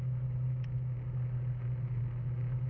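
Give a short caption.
Side-by-side UTV engine running at low speed as the machine rolls across gravel, with stones crunching and ticking under the tyres.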